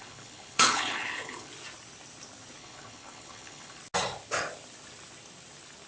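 Sweet-potato donuts deep-frying in hot oil in a wok: a steady sizzle. A spatula stirs through the oil about half a second in and twice more around the middle, briefly louder.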